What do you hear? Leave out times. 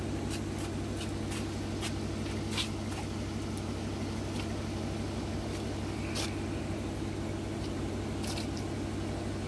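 Dodge Charger engine idling with a steady low drone.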